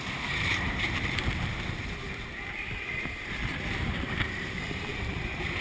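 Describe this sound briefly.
Skis hissing and scraping over the snow on a run downhill.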